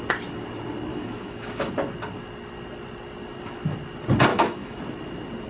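Small sandblasted metal hand-plane parts clinking and knocking as they are picked out of a sandblast cabinet. A few light knocks come about one and a half seconds in and a louder pair about four seconds in, over a faint steady hum.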